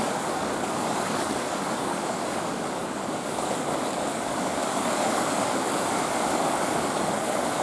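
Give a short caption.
Sea waves washing over a low rocky shore.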